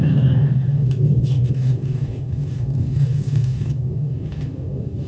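Magazine paper being handled and pressed onto a collage board: short rustles and crackles, several in the first two seconds and a few more later, over a steady low hum.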